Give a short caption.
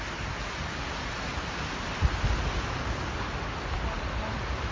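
Wind blowing across the microphone.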